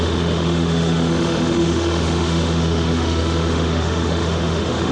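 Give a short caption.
Toro Groundsmaster 7210 ride-on mower's diesel engine running steadily, heard from the operator's seat.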